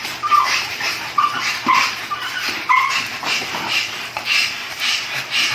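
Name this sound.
dog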